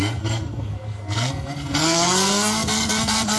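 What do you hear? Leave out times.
Small hatchback's engine revving hard while the car sits stuck with its wheels spinning in soft sand.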